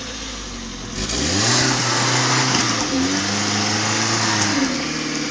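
Suzuki Samurai engine revving hard as the off-roader claws up a muddy slope. The revs climb steeply about a second in, hold, drop back and climb again, then fall near the end. A rush of noise from the tyres spinning and churning mud comes in with the first climb.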